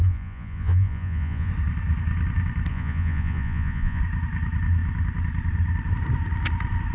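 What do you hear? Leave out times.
Honda Africa Twin's parallel-twin engine running steadily while the motorcycle rides on a dirt road.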